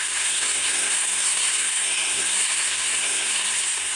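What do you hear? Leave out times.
Fish pieces sizzling in hot mustard oil in a pan, a loud steady hiss of shallow-frying.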